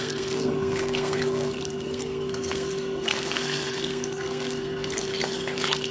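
Soft, wet squishing of dressed bowtie pasta salad being stirred with a silicone spatula in a stainless steel bowl, faint, over a steady low hum.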